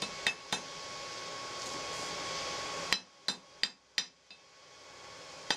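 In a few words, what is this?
hammer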